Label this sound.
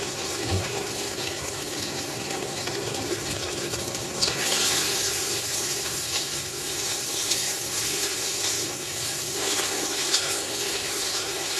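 frying food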